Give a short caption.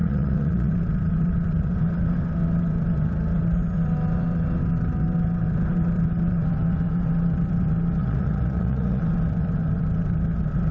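Helicopter turbine and rotor running at flight power during takeoff and climb-out, a steady low drone picked up by a camera mounted outside on the helicopter's nose.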